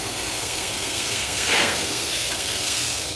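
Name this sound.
hose nozzle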